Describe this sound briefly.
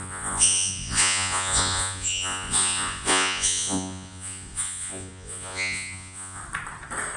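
Table-tennis balls clicking off paddles and the table in quick, irregular rallies, each hit a sharp click with a short high ringing. Hits from the neighbouring tables overlap with the near rally.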